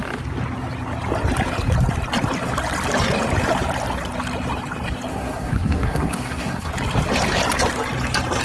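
Water rushing and splashing along the hull of a Hobie Pro Angler 12 kayak under way, with a low steady electric trolling-motor hum underneath. A few light knocks near the end.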